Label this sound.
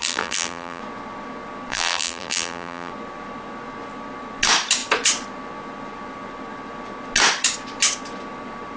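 pellet pistol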